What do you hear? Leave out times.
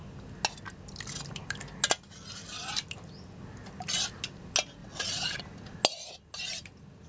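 Set curd being scraped and emptied out of a steel bowl into a muslin-lined strainer.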